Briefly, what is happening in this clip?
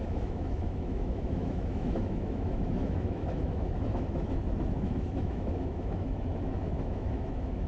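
Passenger train running, heard from inside the carriage.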